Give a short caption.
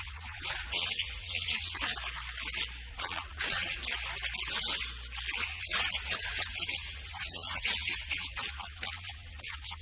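A lecturer's voice, badly distorted: thin and hissy, with most of its sound high up and its loudness rising and falling like continuous talk. A steady low hum runs under it.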